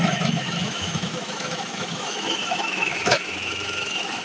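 Electric food processor motor running with a steady high whine while peeled moringa roots are pushed down the feed tube onto the grating disc, a rough grinding underneath. A single sharp knock a little past three seconds in.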